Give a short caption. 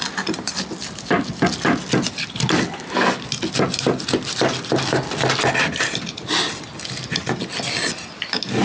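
Steak knife sawing through a grilled bone-in steak and scraping on a wooden cutting board, with a fork clicking against it: a long run of quick scrapes and clicks, broken by a few short pauses.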